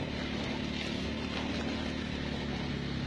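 Small motorbike engine running steadily under the riders, with wind rushing over the microphone; the engine note drops near the end.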